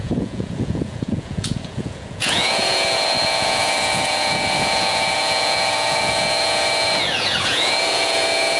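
Bosch EasyAquatak 110 electric pressure washer starting up about two seconds in as the trigger is pulled: its motor and pump run with a steady high whine over the hiss of the water jet. Near the end the motor briefly winds down and back up as the trigger is let go and pulled again.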